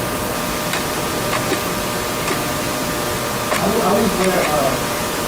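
A handful of faint, irregular small clicks from a hand fibre-optic stripper's jaws as the coating is stripped off a glass fibre bit by bit.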